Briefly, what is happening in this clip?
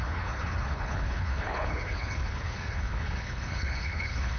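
Freight train of loaded flatcars rolling past: a steady low rumble with the rattle and clatter of the cars.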